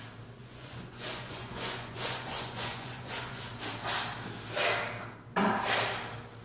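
Paintbrush being worked back and forth on a painted closet wall while cutting in a line, a rhythmic scratchy swishing of about three strokes a second. Near the end, louder scraping and knocking as the brush goes into the paint bucket.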